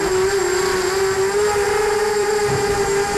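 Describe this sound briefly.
Electric motors of an FPV model aircraft whining steadily as heard by its onboard camera, the pitch dipping and climbing back a little several times as the throttle changes, over rough rushing air.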